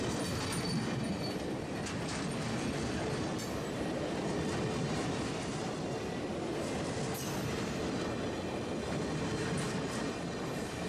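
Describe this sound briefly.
Passenger train passing close by a grade crossing.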